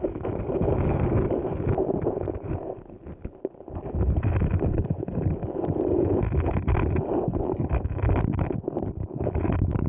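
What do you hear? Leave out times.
Muffled rush and gurgle of river current heard by a GoPro underwater on the riverbed, inside its waterproof housing, rising and falling in surges. Frequent knocks and scrapes run through it as the housing shifts against stones and sand.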